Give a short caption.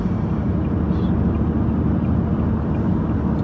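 Steady road and engine noise inside a car cruising on a highway: a low hum with tyre rumble, rising in a few brief louder swells.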